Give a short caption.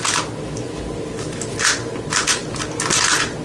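Non-magnetic SpeedCubeShop Cosmic GTS 2 speed cube being turned quickly: clusters of short plastic clicks and scrapes as its layers snap round.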